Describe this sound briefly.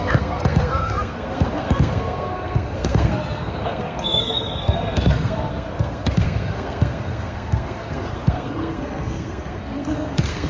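A volleyball bouncing on a hardwood sports-hall floor and being struck during play, a series of sharp irregular smacks that echo in the large hall.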